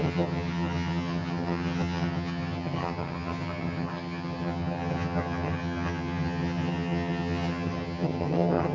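Motorcycle engine running at a steady pace on a bumpy dirt road, with scattered knocks and rattles. The steady engine note fades about seven seconds in, and two louder rushes of noise follow near the end.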